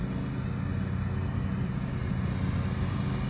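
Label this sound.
lawn mower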